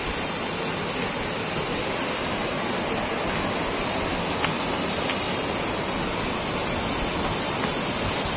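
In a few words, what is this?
waterfall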